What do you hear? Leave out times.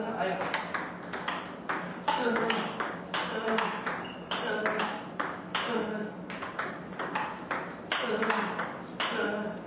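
Table tennis balls being struck in multi-ball forehand practice.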